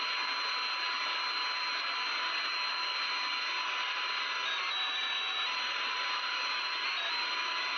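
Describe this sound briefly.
Radio receiver hiss: steady static on a frequency with no signal, with faint whistling carrier tones through it that shift slightly in pitch now and then.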